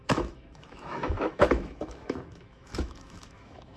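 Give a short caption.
Plastic film crinkling as it is peeled off a foam tray of ground turkey.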